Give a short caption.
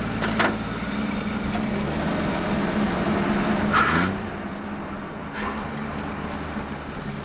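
Off-road 4x4 engine running steadily at a crawl.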